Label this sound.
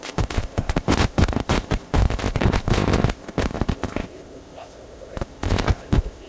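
mains hum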